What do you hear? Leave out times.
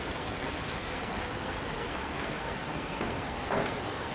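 Steady rushing hiss of city street traffic, tyres on wet pavement, with two short sharp knocks.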